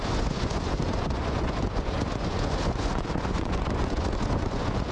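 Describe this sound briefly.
Steady wind buffeting the microphone of a motorcycle rider at road speed, with road and engine noise underneath.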